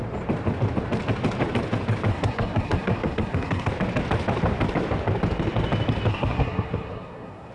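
Hoofbeats of a Colombian trocha mare crossing the wooden sounding board: a rapid, even run of sharp hoof strikes. They grow louder toward the middle and fade away a second or so before the end.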